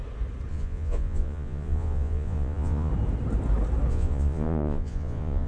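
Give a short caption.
Road traffic noise with a heavy low rumble of wind on the microphone, recorded on the move.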